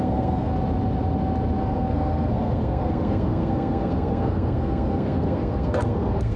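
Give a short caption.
Shanghai Maglev train heard from inside the cabin.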